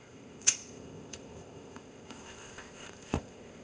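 Folding knife flicked open one-handed: the blade snaps out and locks with one sharp click about a second in, followed by light handling noise and a second, fainter click later.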